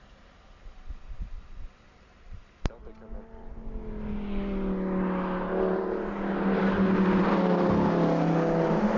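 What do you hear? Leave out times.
Shelby Super Snake F-150's supercharged V8 accelerating hard.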